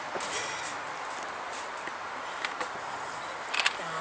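Low steady open-air background hiss, with a few faint knocks late on that are footsteps on the wooden stage boards.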